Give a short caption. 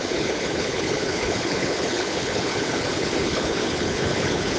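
Steady rushing of a fast, rocky mountain river, an even noise with no pitch or rhythm.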